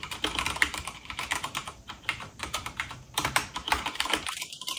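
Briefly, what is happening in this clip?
Fast typing on a full-size CD108 mechanical keyboard with Cherry MX Brown switches: a dense run of key clicks and clacks, broken by several short pauses.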